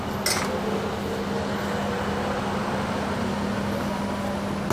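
Food-stall kitchen sounds: a steady low hum, with a light clink about half a second in and a sharp knock near the end as a ladle and a sauce bottle are handled over a steel counter.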